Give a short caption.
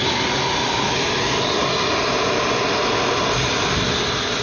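Numatic Henry Wet & Dry (HWD370) vacuum cleaner's 1060 W motor switched on, running steadily while its nozzle sucks up water draining from a washing machine's pump-filter spout.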